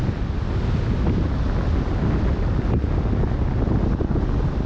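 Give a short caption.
Wind buffeting the microphone over the rushing wash of open-ocean waves, a steady dense noise heaviest in the low end.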